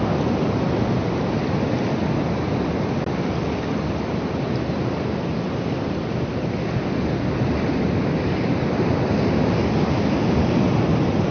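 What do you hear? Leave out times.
Atlantic surf breaking on an offshore sandbar and washing in over the shallows: a steady rushing noise.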